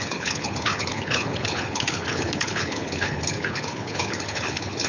Rye Harbour, Icklesham, East Sussex, UK - Masts and sail cables blowing in the wind
This is the sound of sail cables clanging against masts at Rye Harbour. It was one of those super cold but bright, brisk days and the wind was up. You can hear little devices on the masts - clips and d-hooks etc. - being battered about, and some stuff on the floor being moved by the wind. It took me a while to find a nook where the wind wasn't going directly through my windshield and onto the mics but eventually I found a little place where I could lean in and somehow shelter the EDIROL R-09 from the worst of the gusts. It's still a windy recording, but then it was a windy day. I could have stood and listened for hours.
1 February 2015, 12:10